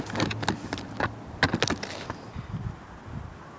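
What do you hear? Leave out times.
A bicycle being set down and handled on an asphalt-shingle roof.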